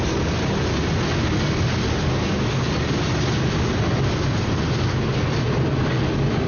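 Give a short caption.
Freight train of two-bay covered hopper cars rolling past close by: a steady rumble with wheels clicking over the rails.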